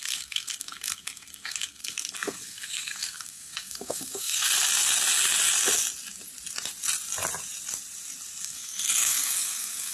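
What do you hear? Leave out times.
Eel fillets sizzling on a hot miniature cast-iron griddle, with small clicks of wooden chopsticks on the pan as the pieces are laid down and turned.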